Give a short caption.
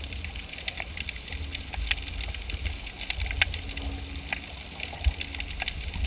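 Underwater ambience picked up by a camera in a waterproof housing: a steady low rumble and hiss with scattered sharp clicks and a faint, broken hum.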